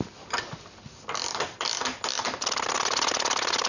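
Threaded bottom bracket cup being worked into a carbon frame with a ratchet-handled bottom bracket tool: a scrape, then scattered clicks and short scrapes. From about two and a half seconds in comes a fast, even crackle, the protective tape being peeled off from around the cup.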